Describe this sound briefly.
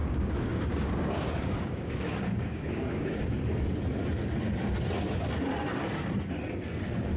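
Freight train cars rolling past close by: a loud, steady rumble with repeated clacks of the wheels over the rail joints.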